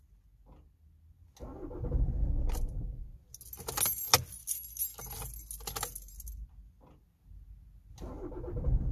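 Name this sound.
car starter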